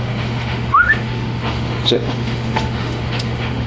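A dog gives one short, rising whine about a second in, over a steady low hum.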